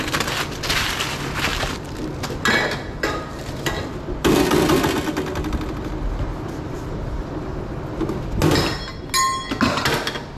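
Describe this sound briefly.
Hot dog preparation at a vendor's cart: repeated clinks and knocks of utensils and lids.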